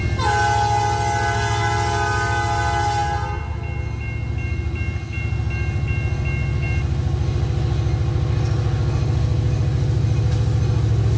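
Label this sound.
diesel locomotive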